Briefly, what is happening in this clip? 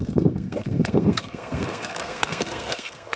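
Stunt scooter wheels rolling on concrete, with sharp clacks and knocks from landings and hits on the ramps at many points, and abrupt changes in the sound between clips.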